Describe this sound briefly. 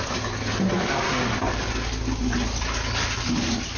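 Water running from a hose into a plastic basin.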